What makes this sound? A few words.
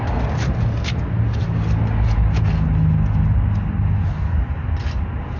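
vinyl sticker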